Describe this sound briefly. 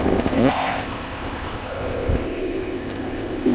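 Dirt bike engine running.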